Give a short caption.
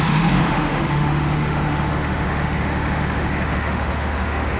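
A Detroit Diesel Series 60 14-litre inline-six diesel starts up. Its DDEC IV ECM is powered through a stand-alone wiring harness.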